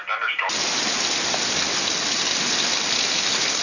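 Hail and heavy rain pelting down in a severe thunderstorm, a dense steady hiss. It starts abruptly under a second in and cuts off suddenly just before the end.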